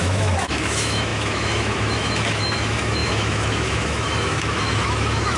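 Truck engine running steadily at a low, even pitch. A faint high beep repeats through it, and there are a few sharp knocks.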